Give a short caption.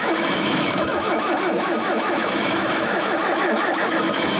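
An engine frozen at about minus 30 °C, its mineral oil as thick as honey, being cranked over steadily by the starter without catching.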